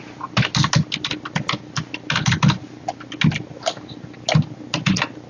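Computer keyboard typing: short runs of keystrokes with pauses between them.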